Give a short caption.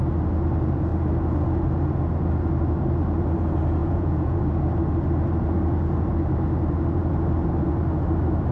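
Steady cabin noise inside a Boeing 737-800: a constant low drone of the engines and rushing air.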